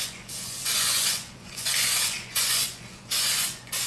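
Krylon webbing (marbleizing) spray aerosol can being sprayed in short hissing bursts, about six in four seconds. This is the lighter-spraying of the cans.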